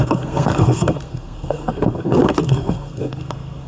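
Paper and packaging rustling, with small knocks, as hands rummage through products in a cardboard box; it quiets down about three seconds in.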